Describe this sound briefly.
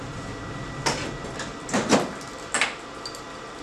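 Front door of a Necta Krea Touch coffee vending machine being swung shut and locked.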